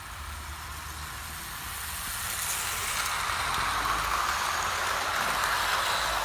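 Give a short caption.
Model train, a BR 2-8-0 locomotive hauling eight coaches, running along garden railway track.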